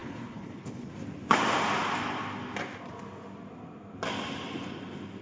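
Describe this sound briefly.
Badminton rackets hitting a shuttlecock back and forth in a rally.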